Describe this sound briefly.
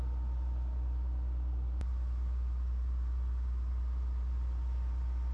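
A boat's inboard engine running steadily under way.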